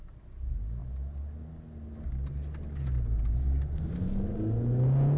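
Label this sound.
car engine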